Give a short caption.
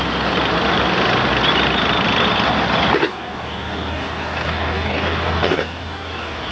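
Leopard C1 tanks driving past.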